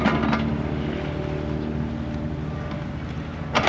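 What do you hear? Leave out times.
Kubota mini excavator's diesel engine running steadily under digging work.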